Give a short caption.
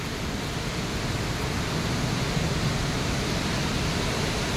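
Steady rushing of a fast, swollen, muddy mountain stream in flood, tumbling over rocks close by.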